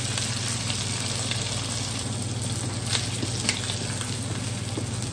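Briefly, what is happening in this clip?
Bacon and snap peas sizzling in a frying pan, with a steady hiss and a few sharp knocks.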